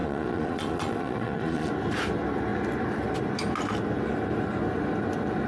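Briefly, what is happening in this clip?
Hand hammer striking a red-hot forged blade on a steel anvil.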